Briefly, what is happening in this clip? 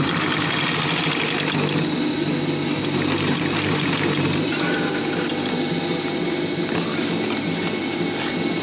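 Sewing machine stitching through layered canvas in short runs, its needle ticking rapidly over a steady motor hum.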